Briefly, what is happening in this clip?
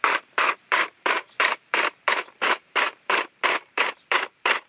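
Black+Decker 18V cordless hedge trimmer's blades cutting through thin woody stems.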